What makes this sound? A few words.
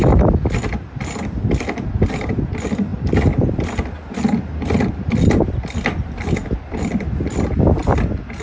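ratchet wrench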